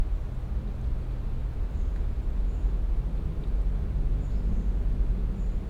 Radajewo, bike path along Warta river - forest abmience
(binaural recording) summer ambience in the forest near Radajewo village. (roland r-07 + luhd PM-01 bins)
wielkopolskie, Polska, August 2019